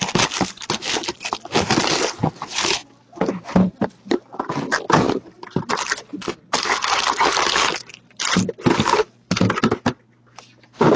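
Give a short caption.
Hockey card hobby box torn open by hand and foil card packs crinkled and ripped: an irregular run of tearing, crinkling and scraping with short pauses.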